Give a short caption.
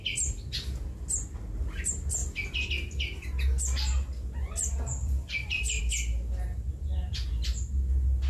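Young olive-backed sunbird calling in short, sharp chirps.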